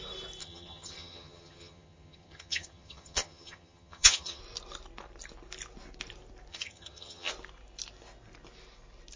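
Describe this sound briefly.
Close-miked mouth sounds of eating rice and fish curry by hand: chewing with wet smacks and many sharp clicks.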